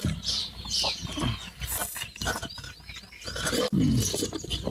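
Hen clucking and chicks peeping, with scattered light clicks and taps; a louder low call comes about four seconds in.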